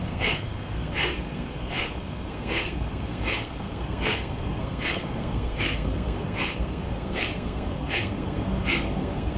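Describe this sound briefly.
Kapalabhati pranayama breathing.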